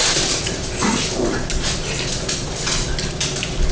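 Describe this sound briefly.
Mealtime sounds at a table: scattered light clinks and scrapes of plates and a bowl as two people eat.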